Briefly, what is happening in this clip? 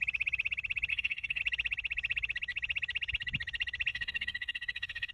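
Barred buttonquail (gundri) call.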